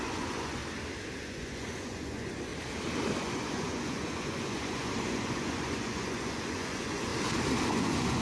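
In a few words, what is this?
ocean waves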